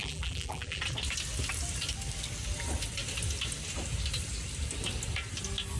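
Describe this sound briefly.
Fish-and-shrimp cake rolls frying in hot oil, with a steady, dense sizzle and crackle.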